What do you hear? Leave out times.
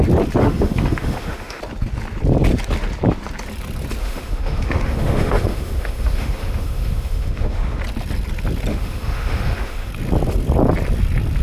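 Mountain bike riding over dirt singletrack: tyres rumbling over dirt, roots and rocks, with frequent sharp knocks and rattles from the bike over bumps and wind buffeting the microphone.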